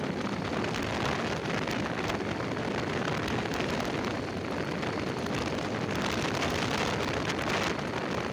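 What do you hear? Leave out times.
Wind rushing and buffeting over the microphone of a moving car, over the steady rumble of its engine and tyres on the road.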